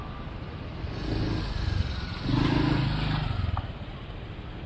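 Motor scooter riding past close by: its small engine grows louder, peaks, then fades as it moves away.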